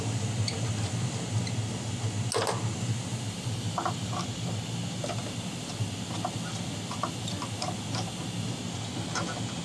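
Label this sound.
screwdriver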